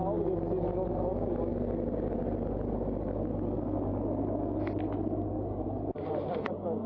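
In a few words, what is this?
generator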